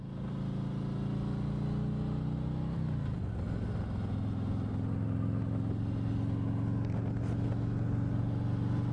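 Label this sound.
motorcycle exhaust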